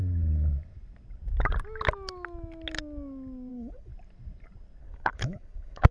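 A person's voice heard muffled through the water by a submerged microphone: one long drawn-out tone sliding down in pitch for about two seconds, starting about two seconds in, over scattered clicks and gurgles of water against the camera.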